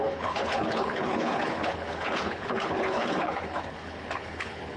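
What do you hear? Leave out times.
A Komatsu mini excavator's engine runs steadily while its bucket tips loads of broken stone and masonry rubble into a truck bed, giving several bursts of clattering rock over the engine hum.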